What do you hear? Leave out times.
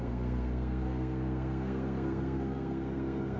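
Suzuki 15 hp four-stroke outboard being opened up to full throttle.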